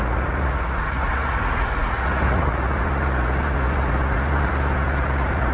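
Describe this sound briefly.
A vehicle engine running on the move over steady road and wind noise.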